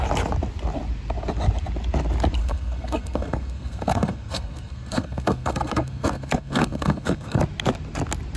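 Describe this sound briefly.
Stiff plastic blister packaging being handled and pried open by hand, crinkling and crackling with many sharp clicks.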